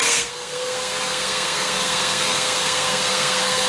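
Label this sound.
shop vacuum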